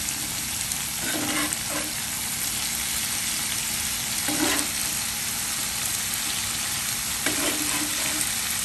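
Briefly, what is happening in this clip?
Masala-coated prawns sizzling steadily in hot coconut oil over a low flame, with a spatula scraping the pan and turning them over five or so times.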